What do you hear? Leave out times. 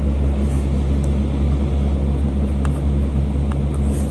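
A steady low hum with a few faint clicks of light handling on top.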